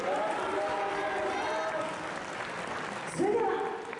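Audience applauding, with voices calling out over the clapping.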